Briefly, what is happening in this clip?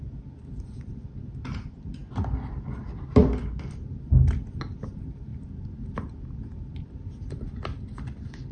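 Hands handling a watch and its cardboard presentation box: scattered scrapes, rustles and light knocks of the box and its cushion on a table top.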